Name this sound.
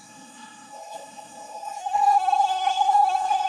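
steam whistle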